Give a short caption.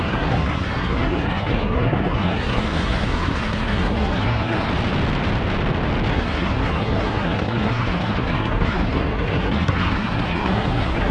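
Loud, steady wind buffeting the camera microphone on a motor scooter riding at speed, a rushing roar with no distinct engine note.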